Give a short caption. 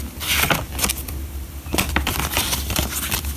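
Paper rustling and crinkling as a folded instruction manual is opened out and folded back by hand, in a string of short, sharp crackles.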